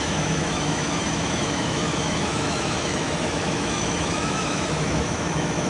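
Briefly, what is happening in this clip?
Spiral duct forming machine running steadily, winding galvanized steel strip into a spiral-seamed round duct.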